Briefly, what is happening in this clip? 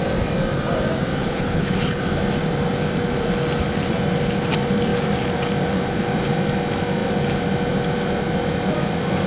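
Steady open-air market ambience: a continuous low rumble with a constant mid-pitched hum and a few faint clicks, with no clear voices.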